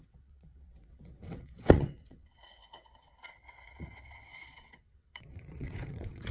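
A knife cutting through a chocolate-coated ice-cream cookie sandwich and knocking sharply on the plate about one and a half seconds in. A steady high tone sounds through the middle, and a fork scrapes and clinks on the plate near the end.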